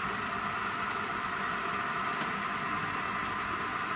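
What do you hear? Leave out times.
Household vegetable chopper's 400-watt electric motor running steadily while it chops eggplant.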